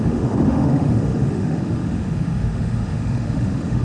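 Jet aircraft flying past in formation at a distance, a steady low rumble with no breaks.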